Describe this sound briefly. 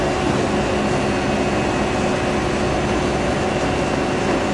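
Steady hum of a running desktop PC's cooling fans.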